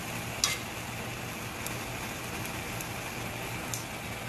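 Steady rushing of a commercial gas range burner's open flame, over a constant low hum, with a few light clicks.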